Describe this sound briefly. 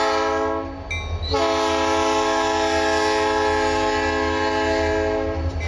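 Diesel freight locomotive's air horn sounding a chord.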